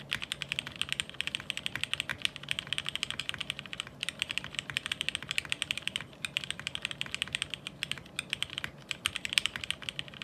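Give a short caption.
Fast typing on a mechanical keyboard in a ceramic housing.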